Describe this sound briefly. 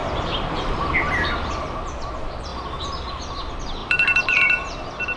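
Birds chirping and calling over outdoor background noise.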